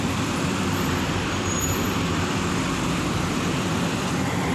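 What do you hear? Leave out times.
Steady city street traffic noise, with the low hum of car engines running nearby.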